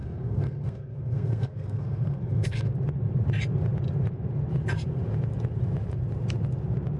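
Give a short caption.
Strong wind buffeting the microphone: a heavy, uneven low rumble.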